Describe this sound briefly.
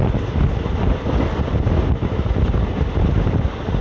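ICF passenger coach running at speed, its wheels rumbling and clattering continuously over the rails, with wind buffeting the microphone.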